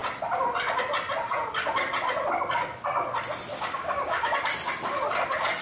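Chukar partridges giving rapid, repeated clucking calls, with a short break about three seconds in. These are males calling at each other as they square up to fight.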